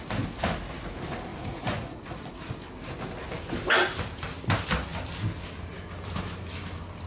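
Yorkshire terrier puppy giving a few short barks, the loudest about three and a half seconds in.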